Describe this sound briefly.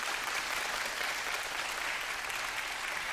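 Audience applauding steadily after a mandolin orchestra performance ends.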